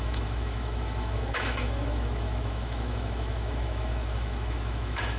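A steady low hum, with a metal spoon knocking sharply against the food processor's plastic bowl about a second in and twice in quick succession near the end, as tahini is spooned in.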